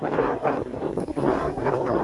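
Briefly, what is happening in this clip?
Continuous rustling and scuffing: footsteps and small hooves on dry, stony ground, with leafy branches brushing.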